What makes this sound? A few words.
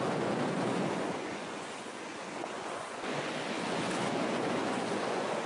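ocean waves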